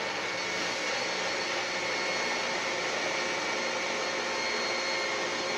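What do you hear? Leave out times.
Countertop electric blender running steadily with a loud motor whine as it blends a liquid mixture in its jar.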